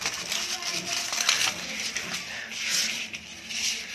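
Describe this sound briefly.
Paper rustling and crinkling as a folded letter is worked out of a stiff paper envelope by hand.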